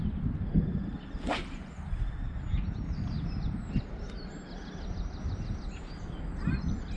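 An ultralight spinning rod (Daiwa Prorex X UL) swishes through the air in a single quick cast about one and a half seconds in. Small birds chirp repeatedly throughout.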